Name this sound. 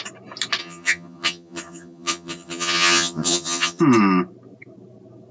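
snack eating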